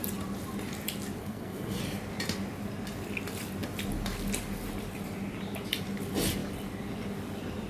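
Fingers mixing rice and fish curry on a stainless steel plate: soft wet squishing with scattered light clicks of fingers against the metal, one louder click about six seconds in.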